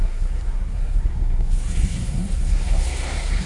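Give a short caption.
Car cabin road noise while driving on a wet, flooded road: a steady low rumble of engine and tyres.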